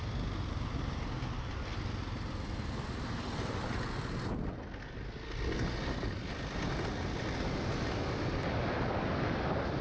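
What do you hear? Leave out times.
Motorcycle riding along a road, its engine running under heavy wind rush on a head-mounted camera.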